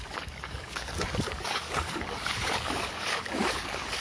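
Footsteps wading through shallow water over a rocky reef flat: irregular splashes and sloshing, a few a second, with wind rumbling on the microphone.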